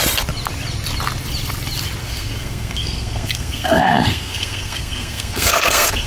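A short, loud grunt with a falling pitch about three and a half seconds in, then a breathy rushing noise near the end, over faint steady hiss.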